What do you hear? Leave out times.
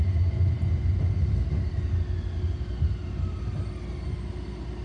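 Inside a Toyama Chihō Railway city tram on the move: the low rumble of wheels and running gear, under a steady hum.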